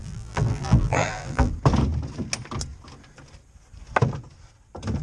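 Wooden 2x4 boards of a lifting frame being shifted and set down in a pickup's bed, knocking and thunking against the bed several times, one knock about four seconds in louder than the rest, over a low rumble.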